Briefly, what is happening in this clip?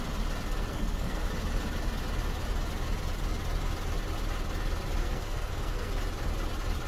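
Steady low rumble of motor vehicles running and idling.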